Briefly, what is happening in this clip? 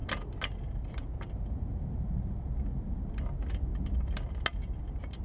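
Wind buffeting the microphone of a pole-mounted action camera as a low rumble.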